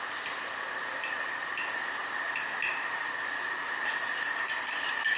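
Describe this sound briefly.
Metal fork beating egg yolks in a ceramic bowl: a few single light clinks of the tines against the bowl.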